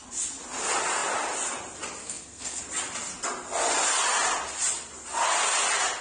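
Putty knives scraping and spreading a first coat of wall putty across a plastered wall, in rasping strokes about a second long, the loudest two in the second half.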